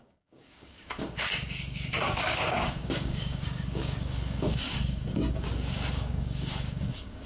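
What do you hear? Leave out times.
Soba-kiri knife cutting folded buckwheat noodle dough against a wooden guide board, each stroke ending in a knock of the blade on the wooden board. Scattered knocks and scraping come first.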